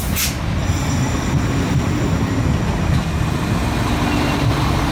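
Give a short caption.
Iarnród Éireann diesel multiple unit pulling into the platform, its wheels rumbling and knocking over the rail joints.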